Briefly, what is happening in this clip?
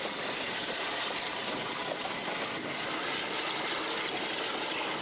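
Train running at speed heard from an open carriage window: a steady rush of wind and running noise.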